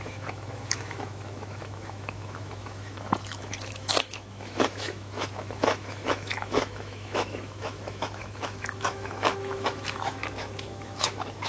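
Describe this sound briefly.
Close-miked mukbang eating: crunchy bites of raw cucumber and wet chewing of rice with sambal petai, full of quick sharp mouth clicks and smacks.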